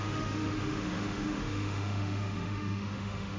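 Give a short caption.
Steady low mechanical hum from a running motor.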